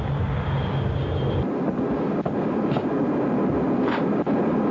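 Steady low rumble of background noise with a faint high tone, which breaks off abruptly about one and a half seconds in. It gives way to an even, steady hiss with a few faint clicks.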